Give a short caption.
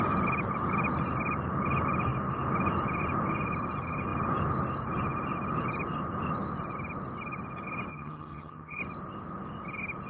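Crickets chirping in pulses of uneven length over a steady high hum.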